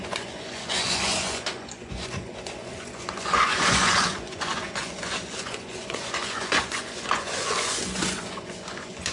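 Ribbon rustling and crinkling as bow loops are twisted and handled by hand. It gets louder about three and a half seconds in as a length of ribbon is pulled off the spool, and there are a few light clicks later on.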